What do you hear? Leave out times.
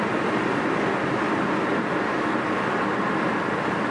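Steady road and tyre noise heard from inside the cabin of a moving car.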